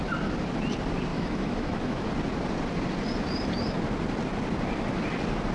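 Outdoor ambience: a steady rushing background noise with a few brief, faint bird chirps over it, three close together about three seconds in.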